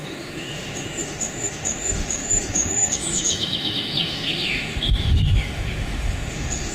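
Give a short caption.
Songbirds singing and calling.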